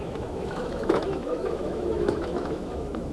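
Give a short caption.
Indistinct background chatter of a busy indoor market, with a couple of sharp clicks from small objects being handled in a pile of junk.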